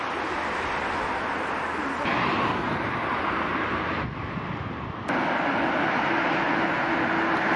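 Road traffic on a city street: an even rush of passing cars, the sound changing suddenly three times as shots are cut together, with a steady hum joining in for the last few seconds.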